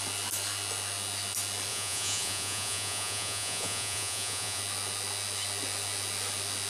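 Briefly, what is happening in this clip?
Home-built punched card reader running: a steady electric motor buzz and hum from its drive and gear train, with a few sharp isolated clicks from the mechanism.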